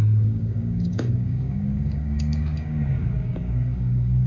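A few faint clicks of a small screw being handled and driven with a screwdriver into a Briggs & Stratton carburetor body, the clearest about a second in, over a steady low hum.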